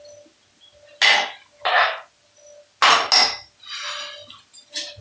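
A steel spoon and a steel plate clinking and knocking against a metal cooking pot as dry wheat vermicelli is stirred into the water and more is tipped in from the plate: a few sharp metallic clinks with softer scraping between them.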